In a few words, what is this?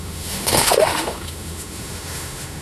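water splash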